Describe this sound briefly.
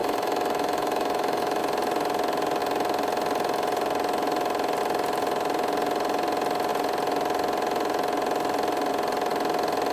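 8mm film projector running: a steady mechanical whir with a constant hum that does not change.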